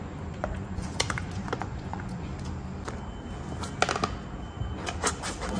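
Silicone spatula scraping and tapping against the side of a ceramic bowl while folding batter, a series of irregular light clicks and scrapes with wet squelches, the loudest about four seconds in. A faint steady low hum underneath.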